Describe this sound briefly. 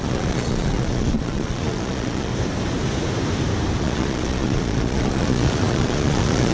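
Rough sea surf breaking on and washing over shoreline rocks: a steady, loud rush of waves with a deep rumble.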